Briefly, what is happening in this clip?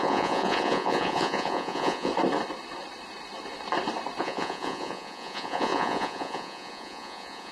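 A cat's paws and claws scrabbling and scratching on a textured fabric sofa cover as it pounces. It comes in three bursts of quick rustling clicks.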